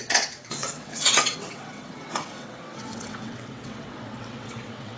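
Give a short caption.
Metal spoon clinking and scraping against a glass jar and a small stainless-steel bowl while scooping rice flour and stirring it into a slurry.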